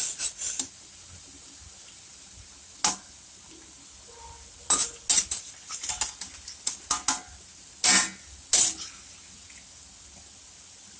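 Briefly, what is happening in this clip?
Perforated metal spoon clanking and scraping against a metal kadhai about a dozen times at irregular moments, a few hits ringing briefly, as fried jaggery puas are scooped out of hot mustard oil. A faint frying sizzle runs underneath.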